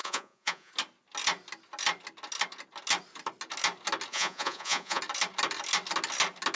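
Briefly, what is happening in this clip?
Hand ratchet wrench clicking in quick back-and-forth strokes, running in bumper mounting bolts.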